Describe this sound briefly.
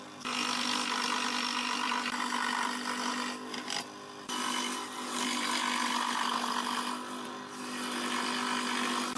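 Ryobi 405 mm scroll saw running and cutting a wooden board: a steady motor hum under the rasp of the reciprocating blade.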